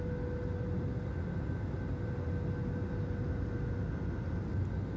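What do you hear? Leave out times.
Jet airliner engines heard inside the cabin while climbing after takeoff.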